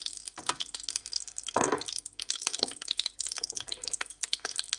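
Melted butter sizzling and crackling in a stainless steel saucepan, many small irregular pops, with a brief louder sound about two seconds in.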